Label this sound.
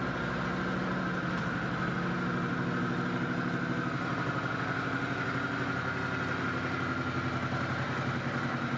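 motorcycle engine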